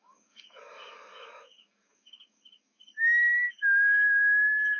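A person whistling two long steady notes about three seconds in, the second longer and slightly lower, with breath audible beneath them; before that, two short breathy hisses. Crickets chirp faintly in a steady rhythm.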